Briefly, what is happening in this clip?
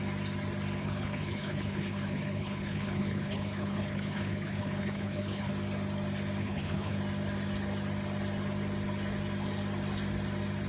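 Steady electric motor hum at a fixed low pitch, such as a small pump running, unchanged throughout.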